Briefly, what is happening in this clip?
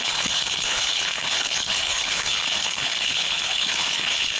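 Stick welding arc burning steadily, a continuous crackle and sizzle as weld is laid into a wide beveled gap to build it up.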